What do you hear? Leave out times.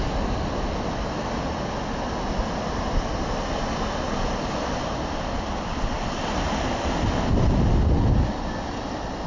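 Ocean surf breaking and washing over shore rocks.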